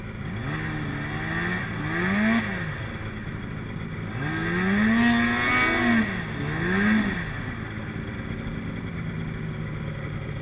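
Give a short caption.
A snowmobile engine idling steadily and revved in short blips.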